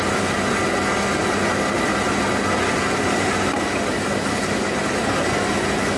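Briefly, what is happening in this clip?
Electric tea leaf rolling machine running steadily, its motor giving a constant hum with a faint steady whine as it churns green tea leaves.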